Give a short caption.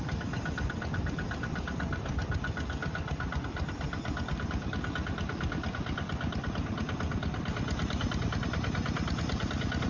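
Single-cylinder diesel engines of two-wheel walking tractors chugging under load as they pull rice-laden trailers through mud.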